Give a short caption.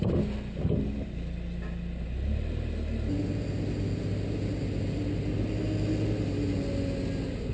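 Kubota U25 mini excavator's diesel engine running steadily as it dumps soil.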